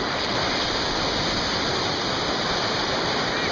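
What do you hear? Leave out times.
Ocean waves breaking and whitewater washing through the shallows.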